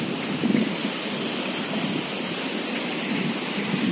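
Wind buffeting a phone's microphone: a steady, uneven low rumble with a fainter hiss above it.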